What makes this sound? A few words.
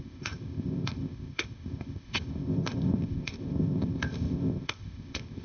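chopping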